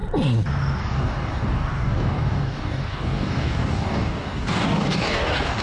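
Motorcycle engine running, with road and wind noise, as a steady low hum. About four and a half seconds in, a loud rushing burst full of rattling clicks lasts about a second.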